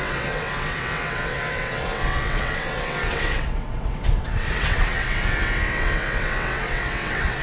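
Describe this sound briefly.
Corded electric pet hair clipper running steadily as it shears a Pomeranian's coat, a continuous motor buzz whose pitch shifts slightly now and then.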